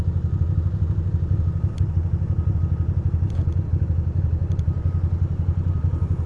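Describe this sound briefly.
2006 Ducati Monster 620's air-cooled L-twin idling steadily at a standstill, with an even, fast pulse.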